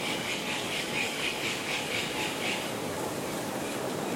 Peten, Guatemala - La Danta nature soundscape 3